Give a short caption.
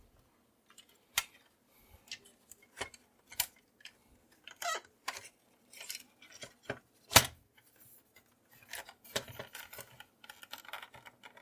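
Irregular small clicks, taps and knocks from handling the opened HP ThinkJet printer's plastic case and mechanism.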